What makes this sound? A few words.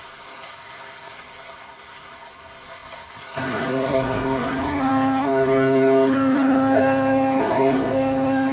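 ship horn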